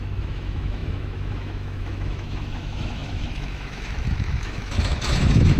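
A steady low engine-like hum, with a louder rushing noise near the end.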